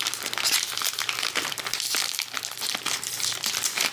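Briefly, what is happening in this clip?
Foil-lined plastic snack bag crinkling and crackling as hands pull it open at its sealed top, an irregular stream of sharp crackles throughout.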